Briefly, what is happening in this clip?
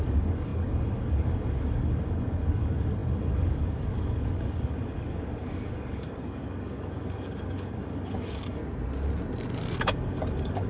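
Steady low road and engine rumble heard inside a slowly moving car.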